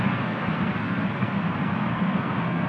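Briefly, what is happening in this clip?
ATR turboprop airliner landing close by.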